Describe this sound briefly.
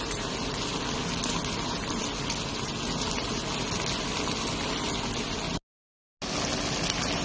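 A pan of macaroni cooking in its sauce on a lit gas burner, giving a steady hiss of simmering and burner noise.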